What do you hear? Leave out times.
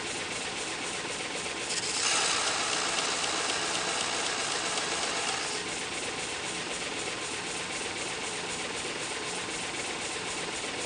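Shopsmith-driven 6-inch belt sander running steadily.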